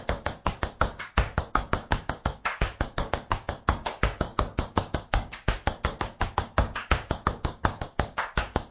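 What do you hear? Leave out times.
Tap shoes' metal taps striking a wooden floor in a fast, unbroken stream of toe and heel beats, a tap drill danced without pause.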